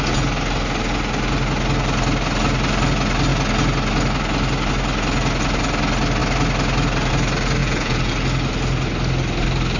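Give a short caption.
Fiat 70-66 tractor's four-cylinder diesel engine running at a steady working speed under load, heard from inside the cab while it drives a hay mower.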